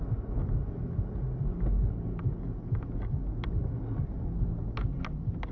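Low, uneven rumble of a car on the move, with a few sharp clicks in the second half.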